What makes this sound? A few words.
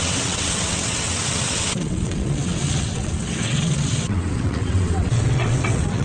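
sizzling pan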